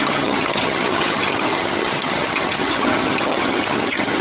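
A person chewing food close to the microphone, mouth open: irregular small sharp clicks and smacks of the lips, teeth and food, the strongest near the end, over a steady hiss.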